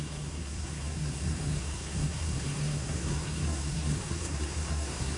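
Room tone: a steady low hum with nothing else distinct.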